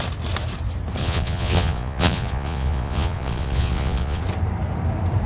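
Aluminium foil crinkling and rustling in irregular small crackles as a foil-wrapped rack of smoked ribs is opened and handled with rubber gloves, over a steady low rumble.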